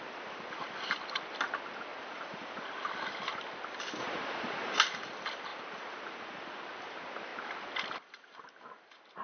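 Water sloshing around a plastic kayak as it is towed through shallow water, with a few sharp knocks as the hull and branches brush and bump. About eight seconds in, the sound drops away to a much quieter background.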